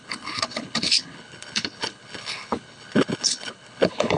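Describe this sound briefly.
Handling noise.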